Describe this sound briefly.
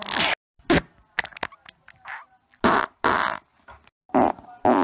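Human farts recorded on a phone, played one after another: many short, separate sputtering bursts.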